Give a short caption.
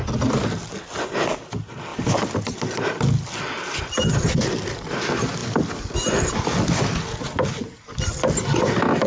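A ten-metre wooden plank boat being rolled over by hand, its hull giving irregular knocks, scrapes and creaks, with a few short high squeaks.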